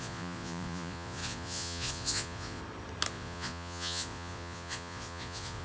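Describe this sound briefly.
The paper wrapping sleeve of a new iPad Air being unfolded and pulled off the tablet, with irregular sharp crinkles and clicks of handling over a steady low hum.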